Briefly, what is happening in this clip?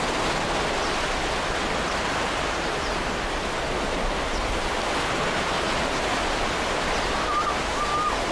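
Ocean surf lapping against a sandy beach.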